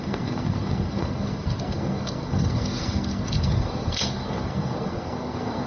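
A cigarette lighter struck once, a single sharp click about four seconds in, amid faint handling of a nylon pull cord whose end is being melted so it won't fray.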